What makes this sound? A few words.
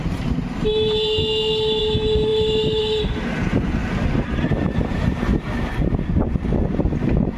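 vehicle horn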